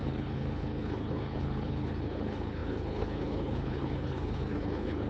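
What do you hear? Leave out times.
Harbor Freight Predator 3500 inverter generator's 212cc single-cylinder engine running steadily.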